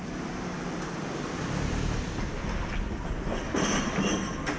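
A passing vehicle's low rumble builds over a couple of seconds, with a brief loud hiss about three and a half seconds in.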